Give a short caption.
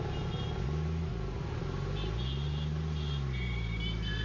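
Ducati Multistrada's engine pulling through slow traffic, its note rising and falling with the throttle over and over.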